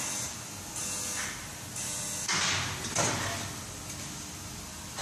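Factory machines with compressed-air lines running with a steady hum, broken by repeated hisses of air, four of them, the strongest about two and a half seconds in with a rushing, sliding sound.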